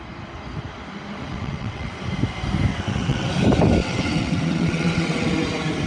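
Thameslink Class 700 electric multiple unit running into the station to stop. The rumble of wheels and motors grows as it nears, a brief loud rush comes about three and a half seconds in as the front passes close by, then a steady traction hum as it slows along the platform.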